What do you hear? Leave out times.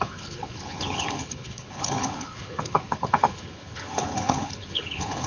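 Light metallic clicking from the ring gear of a Colt Diesel 120PS truck differential being rocked by hand against its new pinion to feel the backlash, which has been set with a little play. Repeated bird calls sound behind it.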